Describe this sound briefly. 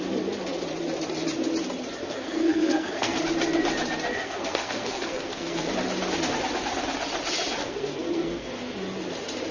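Many domestic pigeons cooing together, with low coos overlapping and repeating throughout.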